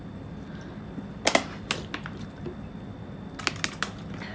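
Thin plastic water bottles crinkling and crackling as they are handled and drunk from, in a scatter of sharp clicks.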